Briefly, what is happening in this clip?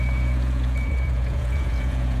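2007 Takeuchi TL130 tracked skid steer's diesel engine running steadily while the machine is driven.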